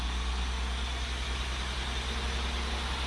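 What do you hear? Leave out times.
Diesel multiple unit engines running at the platform.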